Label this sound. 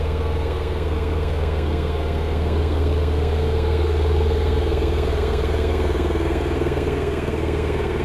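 lift truck engine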